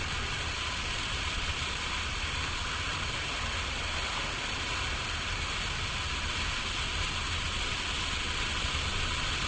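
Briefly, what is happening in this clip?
Steady hiss with a low hum beneath it, like the background noise of an old video recording.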